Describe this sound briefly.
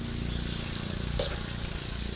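Metal spatula stirring bamboo shoot pieces and dry spices through hot oil in a kadhai: a steady light sizzle with several sharp scrapes and knocks of the spatula against the pan.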